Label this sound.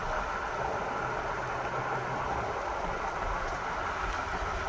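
road noise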